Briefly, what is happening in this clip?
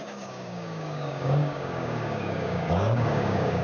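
Diesel pickup truck engine at full throttle under heavy load, pulling a sled.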